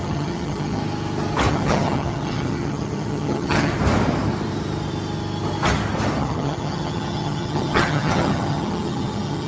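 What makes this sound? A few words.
roll forming machine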